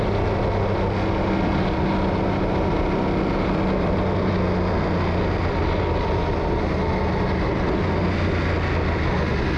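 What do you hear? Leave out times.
Yamaha Ténéré 700's 689 cc parallel-twin engine running under way, over a steady rush of wind and road noise.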